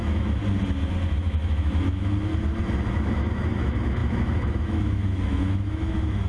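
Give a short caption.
Microlight aircraft's two-stroke engine and propeller running in flight, with a heavy rush of wind.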